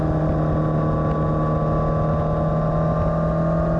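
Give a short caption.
Yamaha FJR1300A's inline-four engine running at road speed.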